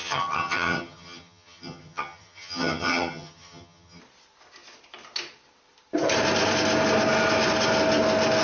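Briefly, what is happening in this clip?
A few scraping and tapping strokes of a small hand tool marking a steel bar.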